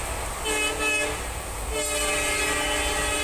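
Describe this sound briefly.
Train horn sounding four blasts.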